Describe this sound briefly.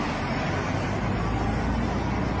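Steady road traffic noise with a truck's engine running.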